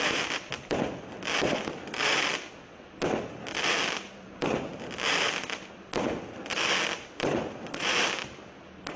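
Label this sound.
fireworks cake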